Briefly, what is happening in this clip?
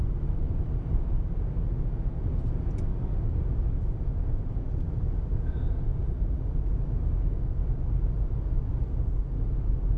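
Steady road noise inside a moving car at highway speed: an even low rumble of tyres, engine and wind.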